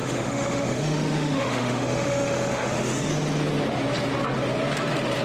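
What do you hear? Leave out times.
Industrial crusher machine running with a loud, steady motor hum while it crushes material, with a continuous grinding and cracking noise over the hum.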